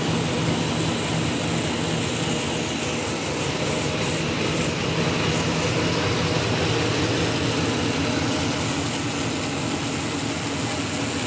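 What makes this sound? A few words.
bag making machine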